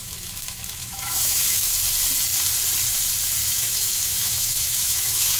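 Chopped onion and grated ginger frying in hot ghee in a pan, a steady sizzle that grows louder about a second in and then holds.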